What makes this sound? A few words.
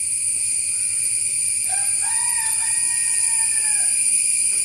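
insects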